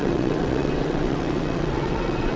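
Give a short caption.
Street traffic heard from the back of a moving motorbike: a steady rumble of engines and road noise.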